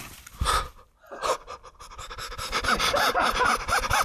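A man panting hard in quick, short breaths with a voiced edge, about four a second, starting after a brief pause about one and a half seconds in.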